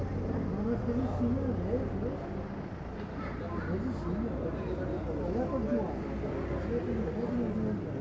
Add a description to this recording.
Tàrbena - Province d'allicante - Espagne, Ambiance du soir place du village et clocher 22h, ZOOM F3 + AKG C451B